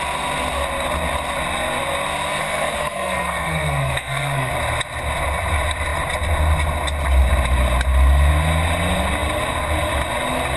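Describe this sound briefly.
In-cabin sound of an Alpine race car's engine revving hard, its pitch climbing and dropping again and again through gear changes and lifts, over a heavy rumble and rattle inside the car.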